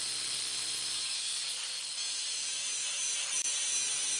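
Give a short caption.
4.5-inch angle grinder grinding clutch-basket rivet heads down flush, a steady high-pitched whine and hiss.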